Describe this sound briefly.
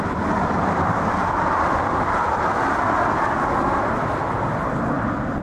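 Boeing 737-800's CFM56 turbofan engines at takeoff thrust as the jet climbs out.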